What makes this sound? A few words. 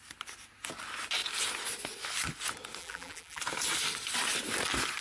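paper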